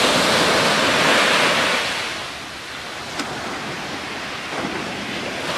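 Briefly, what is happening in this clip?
Small Mediterranean waves breaking and washing up a sandy beach.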